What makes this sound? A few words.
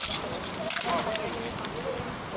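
drill rifle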